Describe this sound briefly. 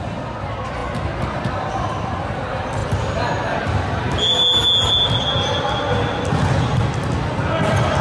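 Indoor volleyball rally in a large, echoing sports hall.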